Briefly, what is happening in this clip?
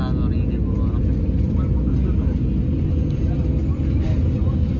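Engine and road noise of a moving vehicle heard from inside it: a steady, loud low rumble with an engine hum.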